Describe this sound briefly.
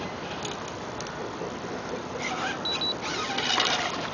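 Steady outdoor wind and water hiss.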